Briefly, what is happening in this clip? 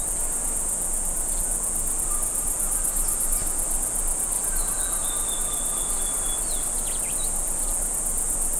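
Steady, high-pitched insect trilling with a fine rapid pulse, with a few faint short chirps now and then.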